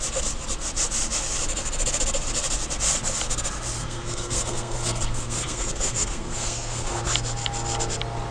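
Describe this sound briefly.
Graphite pencil scratching and rubbing on drawing paper in quick, irregular sketching and shading strokes.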